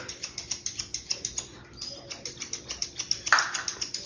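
Grooming scissors snipping through a spaniel's coat: rapid, even snips, about six a second, with a short pause about two seconds in.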